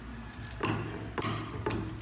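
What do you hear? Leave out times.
Slime being stretched and squished by hand, with sticky crackles and pops, and sharp clicks of small plastic slime tubs knocking against a glass bowl. The sounds come at irregular moments.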